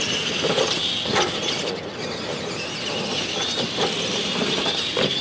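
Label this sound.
RC monster truck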